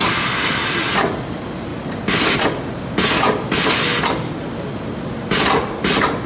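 Tire changing machine's pneumatic arm controls hissing in about eight short bursts of air, the first two lasting close to a second each and the last three coming close together near the end.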